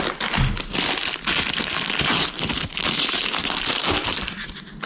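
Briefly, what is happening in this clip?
Clear plastic parts bag crinkling and rustling as nitrile-gloved hands open it.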